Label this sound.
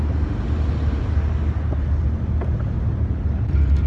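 ambient rumble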